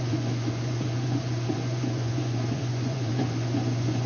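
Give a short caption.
Whirlpool top-load washing machine spinning its basket: the motor and drive give a steady hum, with a constant whir over it.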